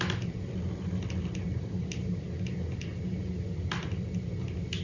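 Steady low hum with a few faint, scattered clicks, the clearest about four seconds in.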